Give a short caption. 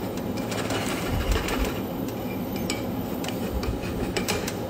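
Eggs and buttered bread cooking in a nonstick frying pan over a very low flame, giving a faint, sparse crackle of small irregular ticks.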